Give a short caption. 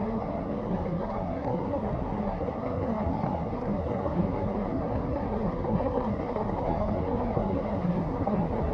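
Cheap electric kettle at a rolling boil, heard through a contact microphone on its stainless steel base: a dense, steady bubbling rumble.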